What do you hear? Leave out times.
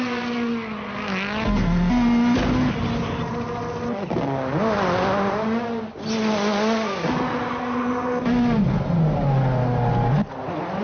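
Ford Fiesta rally car engine revving hard while the car drifts, its pitch climbing and dropping again and again, at times held level at high revs, with tyres squealing at times.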